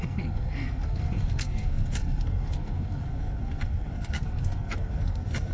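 Steady low rumble of a car driving slowly, heard from inside the cabin, with a few light clicks scattered through it.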